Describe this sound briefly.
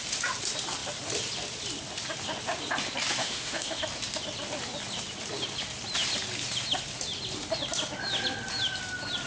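Chickens clucking and calling among many sharp clicks and scuffling sounds.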